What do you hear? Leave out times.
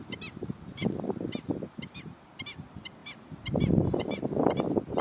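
Cormorant colony with black-winged stilts calling.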